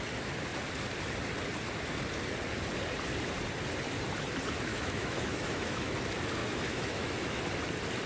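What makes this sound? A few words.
stream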